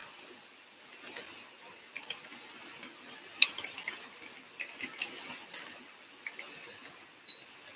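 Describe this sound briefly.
Sheet of paper crinkling in the hands as an origami model is folded and creased: faint, irregular crackles and clicks.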